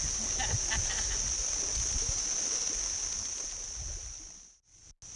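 Outdoor river ambience: wind rumbling on the microphone over a steady high-pitched drone. It fades away about five seconds in.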